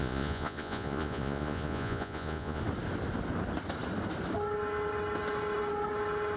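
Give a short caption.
LDE2100 (060-DA) diesel-electric locomotive under full throttle, its Sulzer 12LDA28 engine running loud with the wheels clattering over the rails.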